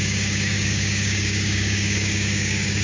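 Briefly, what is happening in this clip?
Steady machine hum with a hiss over it, unchanging throughout.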